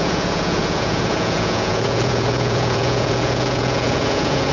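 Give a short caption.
Engine of a pulling vehicle running steadily at low revs.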